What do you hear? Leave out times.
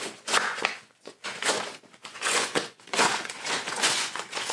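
Plastic mailing bag crinkling and rustling in irregular bursts as it is handled and pulled open.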